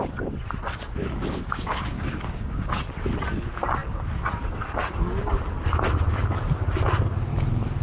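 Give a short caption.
Outdoor street sound on a walk along a dirt road: footsteps crunching on the ground.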